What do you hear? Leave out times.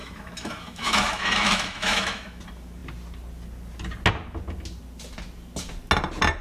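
Kitchen cabinet door opened and dishes taken down from a shelf.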